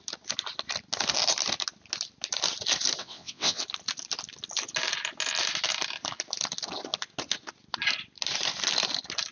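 A plastic LEGO polybag crinkling as it is handled and shaken out, with small plastic LEGO pieces clicking as they drop onto a tabletop.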